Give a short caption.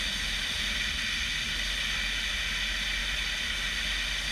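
A 1975 Bellanca Decathlon's 150 hp Lycoming engine and constant-speed propeller running steadily in flight, heard from outside the cabin with heavy wind rush on the microphone.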